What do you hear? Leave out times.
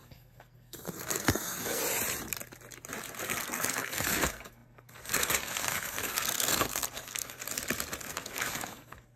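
Packing paper crumpling and rustling as a wrapped ceramic figurine is dug out of a cardboard box and unwrapped, in long bursts with short pauses.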